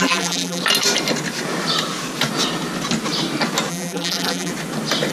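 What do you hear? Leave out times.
Lug nuts being run onto a car wheel's studs: repeated small metal clicks and clinks.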